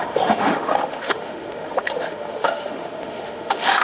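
Shovel and hands working wet river-bed cobbles and gravel: scattered clacks and scrapes of stone on stone, with a louder crunch near the end as the shovel blade is driven into the gravel.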